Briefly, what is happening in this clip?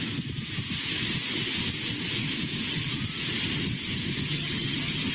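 Floodwater rushing, a steady loud rush that is heavy in the low end with a hiss above it.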